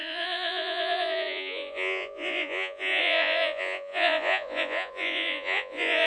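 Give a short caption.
Laugh track: several people laughing and giggling in continuous waves, laid over the picture.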